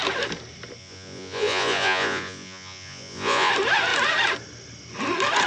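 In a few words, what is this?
fish splashing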